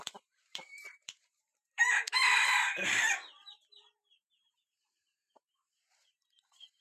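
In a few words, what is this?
rooster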